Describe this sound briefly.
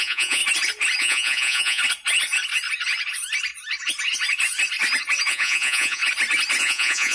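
Bird-trapping lure call playing from a speaker: a dense, rapid, unbroken stream of high-pitched small-bird chirping.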